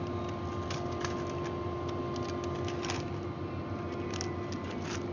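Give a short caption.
Steady hum of an open refrigerated display case, with a few short crinkles and taps from a plastic snack wrapper and cup being handled.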